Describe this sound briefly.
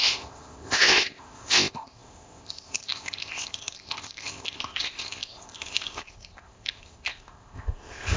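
A small handheld blue-lit electric skin-care device gives a steady, high-pitched hiss-like whir that swells and fades.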